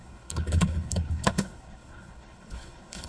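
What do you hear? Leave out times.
Computer keyboard keys clicking as a command is typed, in short runs of keystrokes with pauses between them.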